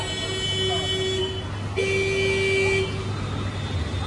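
A vehicle horn held in long steady blasts over the low rumble of road traffic, breaking off briefly about halfway through and stopping about three seconds in.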